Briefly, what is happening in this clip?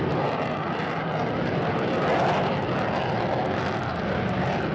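Fighter jet's engine noise heard from the ground as it flies its display.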